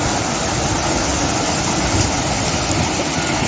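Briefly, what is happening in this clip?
Muddy floodwater rushing through shallow gravel channels, a steady rush of water with uneven wind rumble on the phone's microphone.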